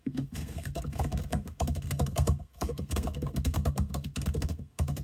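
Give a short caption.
Typing on a MacBook Air M1 laptop keyboard: a steady run of key clicks, broken by two short pauses.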